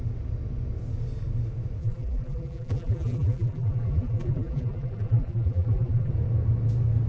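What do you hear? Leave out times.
Steady low rumble of a ship's running machinery.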